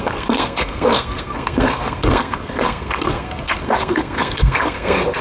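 Close-up mouth sounds of biting and chewing a crisp green vegetable stalk: irregular crunches, a few each second.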